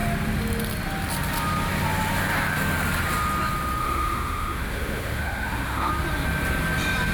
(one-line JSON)
{"title": "Taoyuan - Mother and child", "date": "2013-08-12 13:05:00", "description": "In the library next to the sidewalk, Sony PCM D50 + Soundman OKM II", "latitude": "24.99", "longitude": "121.31", "altitude": "104", "timezone": "Asia/Taipei"}